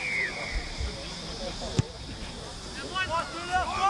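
A referee's whistle blast that fades out in the first half second, then one sharp thud about two seconds in: a boot kicking the rugby league ball off the tee at kick-off. Voices are heard behind it.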